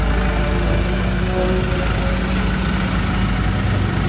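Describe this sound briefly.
Ford Ranger Raptor's diesel engine idling steadily through a newly fitted stainless steel rear Y-pipe exhaust with twin Akrapovic tips.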